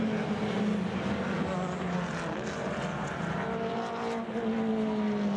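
Several British Touring Car Championship touring cars running hard past on the straight, their engine notes overlapping and dropping in pitch as they go by, most clearly about four to five seconds in.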